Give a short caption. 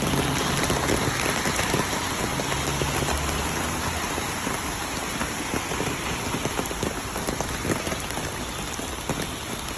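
Steady rain falling and pattering.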